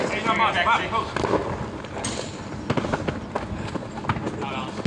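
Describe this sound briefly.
Soccer players shouting and calling to one another across the court, with a few sharp knocks of the ball being struck.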